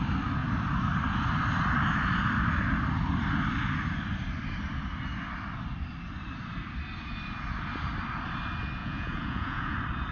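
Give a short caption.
Twin Rolls-Royce Avon turbojets of an English Electric Lightning running at taxi power: a steady jet rumble with a thin whine.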